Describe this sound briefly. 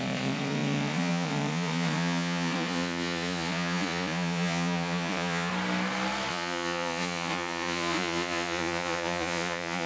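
Supercharged engine of a two-wheel-drive pulling truck at full throttle, dragging the pulling sled.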